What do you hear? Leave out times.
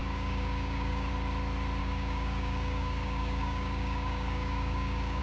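Tormach 1100M CNC mill standing between operations with a steady machine hum.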